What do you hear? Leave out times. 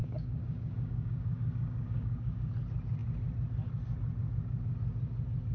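Steady low background rumble with a rough, fluttering texture and no distinct events.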